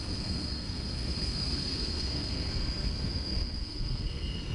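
Tail end of a CSX freight train rolling past: the low rumble of the freight cars on the rails, with a steady high-pitched wheel squeal that fades about three-quarters of the way through as the last cars pull away.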